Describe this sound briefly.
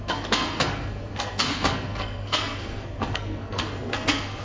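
Irregular knocks, taps and scrapes of hand tools and handling during carpet seam joining.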